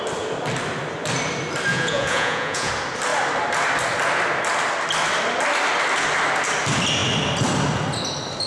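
Indoor volleyball play: repeated ball hits and thumps, short high squeaks of shoes on the court floor, and players' voices calling.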